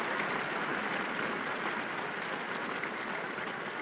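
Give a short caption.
Studio audience applauding on a 1936 radio broadcast recording.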